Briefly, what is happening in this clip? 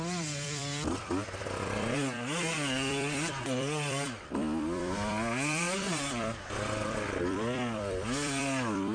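Motocross dirt bike engine revving up and down again and again as it is ridden through corners.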